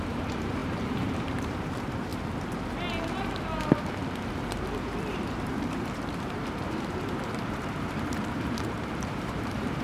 Recorded under an umbrella from above up on the hill.
Light rain.
Tech Note : Sony PCM-D100 internal microphones, wide position.